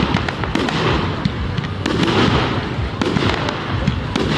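Fireworks going off in quick succession: a dense, irregular run of sharp cracks and bangs from bursting stars over a continuous rush of noise.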